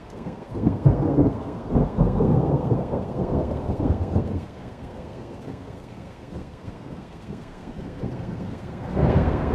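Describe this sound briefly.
Thunder rolling over steady rain.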